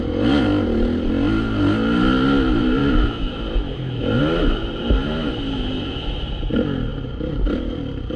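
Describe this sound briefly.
Motocross dirt bike engine revving up and down over and over as the bike accelerates out of turns and backs off into them, heard close up from an onboard camera. Occasional knocks are heard as it runs over the rough, rutted track.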